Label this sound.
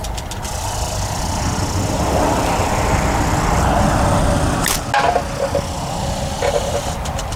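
slingshot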